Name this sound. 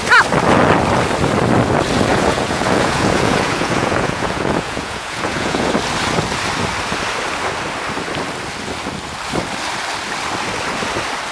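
ocean waves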